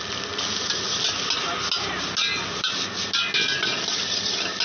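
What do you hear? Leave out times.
Food sizzling in a hot wok over a gas burner while a metal ladle stirs it.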